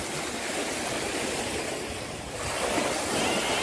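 Small sea waves breaking and washing up the sand, a steady rush that swells louder about two and a half seconds in, with wind on the microphone.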